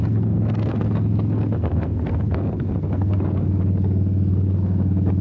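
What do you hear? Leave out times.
Cruiser motorcycle engine running steadily while riding, with wind buffeting the microphone.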